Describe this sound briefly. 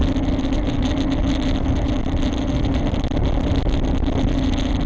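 E-bike riding along a road, heard through a bike-mounted camera: steady tyre and wind rumble with a steady motor hum that dips slightly in pitch later on.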